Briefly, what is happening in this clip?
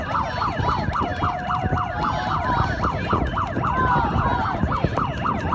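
Race-side noisemakers: plastic horns sounding long, steady notes that step up and down in pitch and overlap.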